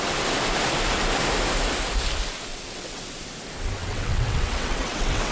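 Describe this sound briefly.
Ocean waves washing and surging.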